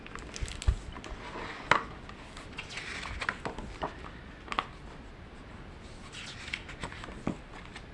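Hands handling a hardback picture book, turning and smoothing its pages: scattered soft paper rustles with a few light taps and clicks.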